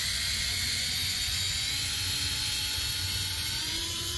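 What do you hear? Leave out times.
Cordless electric screwdriver turning a long 2 mm screw in an R/C buggy's front bumper, its motor whining.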